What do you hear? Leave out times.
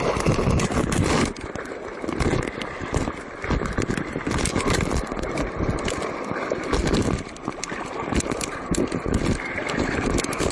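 Camera microphone sealed inside a waterproof underwater housing.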